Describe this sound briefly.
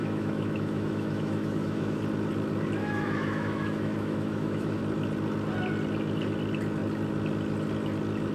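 Aquarium pump humming steadily, with water trickling and small bubbling blips over it.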